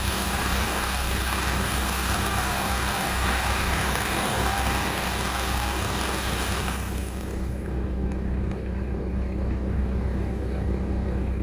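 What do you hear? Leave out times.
A steady engine idle.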